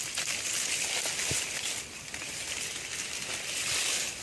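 Leaves and dry palm fronds rustling and brushing as someone pushes through dense undergrowth, swelling twice, with a light knock about one and a half seconds in.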